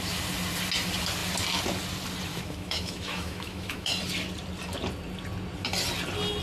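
Wooden spatula stirring and scraping marinated chicken pieces through masala in a metal kadhai, over a steady sizzle of frying. The spatula knocks sharply on the pan a few times.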